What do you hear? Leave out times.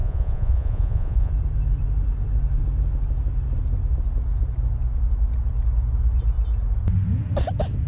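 Steady low rumble of passing motor traffic.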